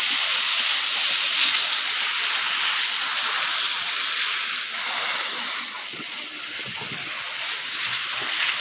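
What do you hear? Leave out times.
Water spraying from a garden hose nozzle in a steady hiss, the jet splashing onto soil, mulch and plants.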